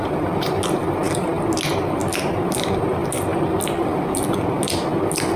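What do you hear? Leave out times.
Chewing a soft peeled banana close to the microphone.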